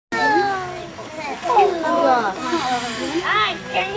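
Several children's voices talking and exclaiming over one another, with no single speaker clear. The chatter starts abruptly a moment in and includes a few high-pitched exclamations near the end.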